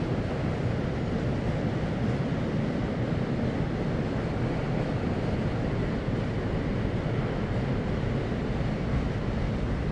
Neustadt-Nord, Cologne, Germany - trains at night
Köln, Schmalbeinstr. night ambience, trains of all sort pass here at night, but the cargo trains are most audible because of their low speed and squeaky brakes. it's the typical night sound in this area
(Sony PCM D50, DPA4060)